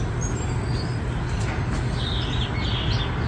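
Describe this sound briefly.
Birds chirping in many short, scattered calls over a steady low background rumble.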